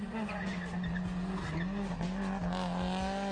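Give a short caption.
Subaru Impreza rally car's engine running hard through a hairpin.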